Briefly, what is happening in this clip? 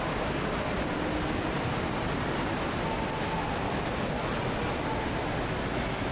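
Steady rush of an indoor waterfall, falling water making a loud, even noise.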